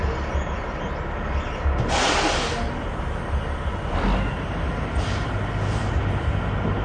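Coach bus diesel engine running with a steady low rumble, with a loud burst of air-brake hiss about two seconds in and shorter, softer hisses later.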